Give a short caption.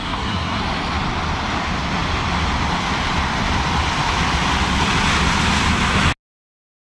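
A pickup truck driving through a shallow concrete ford across a creek: its tyres splash through the flowing water and its engine rumble grows steadily louder as it comes closer, over the rush of the creek.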